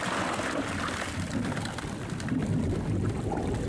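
Stream water splashing and running through a Keene A52 sluice box, with a bucket of material emptied into it near the start.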